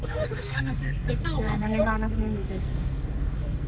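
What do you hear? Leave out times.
Steady low rumble of a car driving, heard from inside the cabin, with voices talking over it at times.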